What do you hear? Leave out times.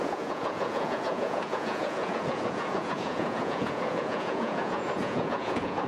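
Rolling noise of a narrow-gauge passenger train riding the rails, wheels clattering over the track.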